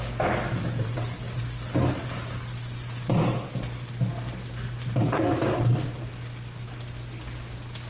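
Knocks and clatters of kitchen utensils and cut fruit being handled while a fruit drink is assembled, the loudest about a third of the way in and a short cluster just past the middle, over a steady low hum.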